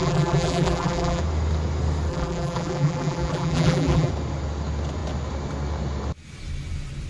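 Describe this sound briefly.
Steady low rumble of a car's engine and tyres heard from the moving car.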